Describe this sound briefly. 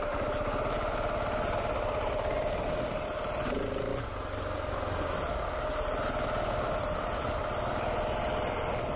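2016 KTM 690 Enduro R's big single-cylinder four-stroke engine running steadily on the move, revs changing little, heard from the rider's helmet camera with wind rushing over the microphone.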